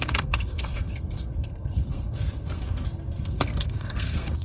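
Close-up eating sounds of fried onion rings and fries being bitten and chewed, with scattered short clicks and a quick run of clicks about a third of a second in, over a steady low rumble.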